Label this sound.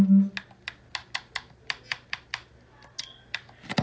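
clicks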